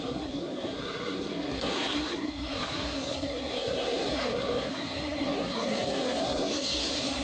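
Electric motor and drivetrain of a Traxxas Defender RC rock crawler whirring steadily as it crawls over dirt and rocks.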